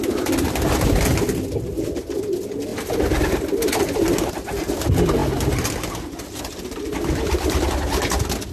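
A flock of racing pigeons cooing, several birds at once in a continuous overlapping warble, with scattered sharp clicks among them.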